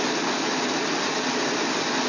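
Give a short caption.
RA-16-4 high-speed braiding machine, with others like it, running at speed: the bobbin carriers circling the deck make a dense, steady mechanical noise strong in the high pitches, with no change in speed.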